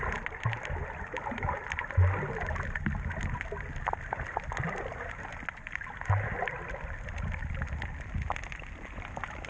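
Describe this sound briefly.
Underwater sound of a GoPro Session camera moving through shallow seawater: steady sloshing and gurgling with many small crackling clicks and a few dull low thumps scattered throughout.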